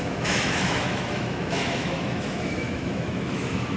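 Shopping cart rolling steadily along a store floor, its wheels and wire basket giving a continuous rumble.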